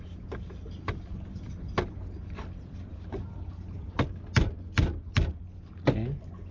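Rubber mallet tapping a Spinlock rope clutch housing to seat and align it: a series of sharp knocks, scattered at first, then four quick taps about half a second apart and a last one. A steady low hum runs underneath.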